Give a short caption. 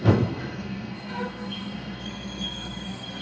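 Diesel locomotive air horn sounding a chord of several tones.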